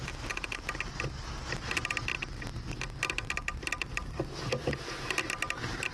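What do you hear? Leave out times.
A handcycle rolling along a road at speed: wind buffeting the microphone over road rumble, with rattles and clicks from the frame and cables over the tarmac.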